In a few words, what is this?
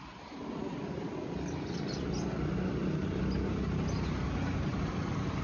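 bicycle riding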